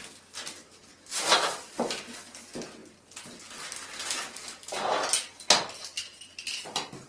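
Plastic packaging bags rustling and crinkling in irregular bursts as small parts are handled and pulled out of them, with a sharp click about five and a half seconds in.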